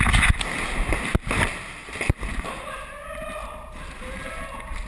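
Scuffing and rustling as a paintball player dives and slides into an inflatable bunker on turf, with a few sharp cracks of paintball markers firing in the first two and a half seconds.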